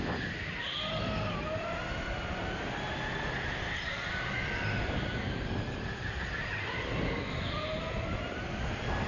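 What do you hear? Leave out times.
Go-kart heard from on board, its motor climbing in pitch as it accelerates and dropping as it slows for corners, again and again, over a steady rush of tyre and track noise.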